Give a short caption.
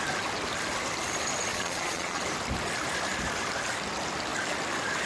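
Shallow creek water running steadily over a rocky bed.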